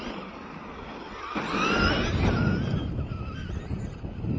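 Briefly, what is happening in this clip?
Electric RC monster truck's motor whining, the pitch bending up and down as it is throttled.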